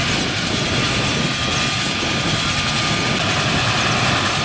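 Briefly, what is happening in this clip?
Mil Mi-17 helicopter running on the ground, its twin turboshaft engines and main rotor turning. The noise is loud and steady, with a high whine over it.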